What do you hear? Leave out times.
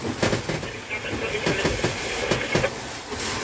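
Irregular knocks and clatter of crushed ice and freshly caught tuna being packed by hand into an ice-filled fish box on a wooden outrigger boat.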